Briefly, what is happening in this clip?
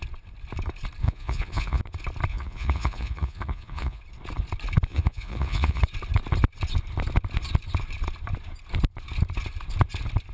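Downhill mountain bike rattling and knocking at speed over rough dirt and rocky trail, a dense run of short knocks over a heavy low rumble, heard through a GoPro camera's microphone.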